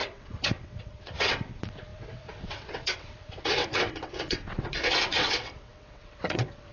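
Lighting a campervan's gas hob: sharp clicks of a lighter sparking at a burner, several times over, among short bursts of hissing gas.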